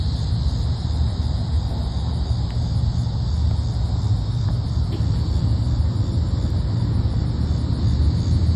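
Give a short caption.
Insects chirring steadily in the background, with a low steady rumble underneath.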